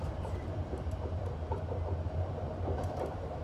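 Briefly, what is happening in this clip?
Hankyu 7300-series electric train (Toyo IGBT VVVF traction) running along the line, heard from inside the car. There is a steady rumble of wheels on rail with a steady hum and scattered clicks over the rail joints.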